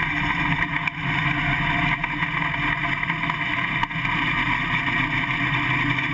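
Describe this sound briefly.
Winged dirt late model's V8 engine running steadily at low revs, heard from inside the cockpit.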